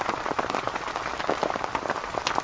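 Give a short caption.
Rain falling on the fabric of a rooftop tent, heard from inside: a steady, dense spatter of drop taps with an occasional louder single drop.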